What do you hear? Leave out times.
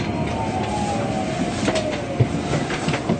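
Electric commuter train running slowly, its wheels clicking over rail joints and points.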